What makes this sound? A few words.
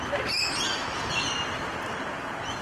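bird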